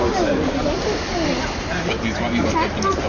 Wilmersdorf, Berlin, Deutschland - Track
S-Bahn-stop "Heidelberger Platz". "h2 handyrecorder".